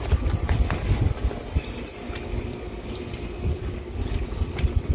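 Water from a garden hose running through a long wash-brush wand and splashing onto a car's side windows and body as it is rinsed: a steady hiss of water.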